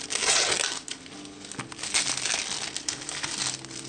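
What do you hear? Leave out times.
Clear plastic shrink-wrap being torn open and peeled off a phone box, crinkling in irregular bursts.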